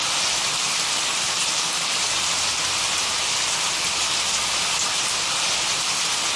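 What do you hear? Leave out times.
Steady rain falling, an even hiss with small scattered drop ticks through it.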